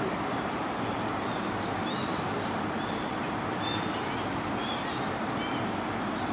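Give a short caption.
Steady chorus of crickets and other insects, a constant high drone with a pulsing trill beneath it, with scattered small chirps.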